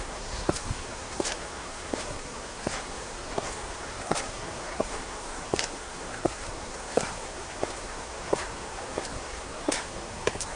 kroki-po-chodniku
[pl] Wczesna wiosna, kroki w męskim obuwiu na chodniku betonowym.
V4V
[eng] Early spring, steps in men's shoes on a concrete pavement.
V4V rulez
walks, kroki